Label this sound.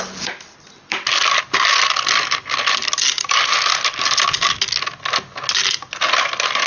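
ice cubes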